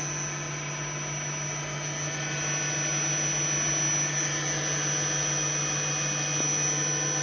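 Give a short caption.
1988 Star RNC-10 CNC automatic lathe running.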